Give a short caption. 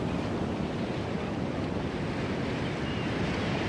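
Ocean surf breaking on a sandy beach.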